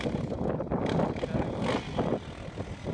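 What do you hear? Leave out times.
Yamaha Raptor 660 quad bike's single-cylinder four-stroke engine running as it is ridden across the sand, heard from a distance and mixed with wind buffeting the microphone.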